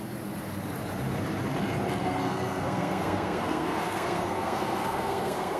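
Several short-track race trucks' engines running at racing speed as the pack passes on the oval, a loud steady drone that grows a little louder about a second in.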